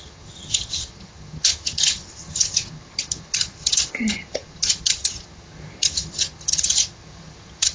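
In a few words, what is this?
scalp massager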